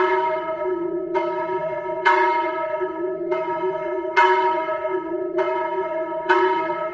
Sépeaux, France - Angelus
7PM church bells calls